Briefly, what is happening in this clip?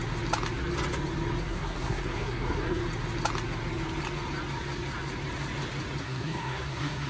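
Heavy diesel earthmoving machinery running steadily under load, with occasional sharp metallic clanks.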